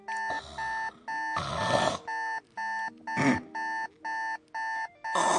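An alarm beeps over and over, about two beeps a second, waking a sleeper. A few short bursts of noise come over the beeping as he stirs.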